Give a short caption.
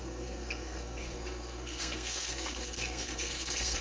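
Steady low hum of pans cooking on the stove.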